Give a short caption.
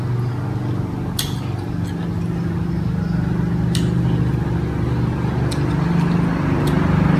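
Crisp crunching and sharp clicks as green June plums are bitten and chewed.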